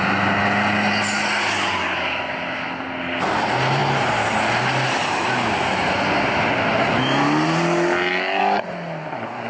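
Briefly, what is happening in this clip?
Cars accelerating away one after another, their engines revving up and dropping back at each gear change, over tyre and road noise.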